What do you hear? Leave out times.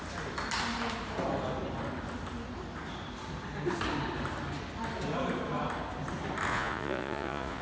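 Table tennis ball clicking off bats and the table during rallies, in spells with pauses between points, over background voices talking.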